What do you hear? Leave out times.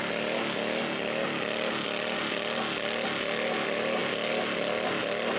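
Stock garden tractor's small engine running hard under load while pulling a weight-transfer sled, its note pulsing quickly and regularly for much of the pull before steadying. The sled's pan scrapes and sprays dirt underneath.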